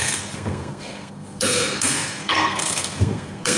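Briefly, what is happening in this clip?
Hand ratchet clicking and clacking on steel torque-plate bolts on an engine block, with metal tool knocks.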